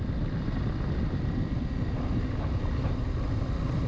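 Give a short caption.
Dual-sport motorcycle running steadily at road speed, its engine mixed with heavy, low wind rumble on the camera microphone.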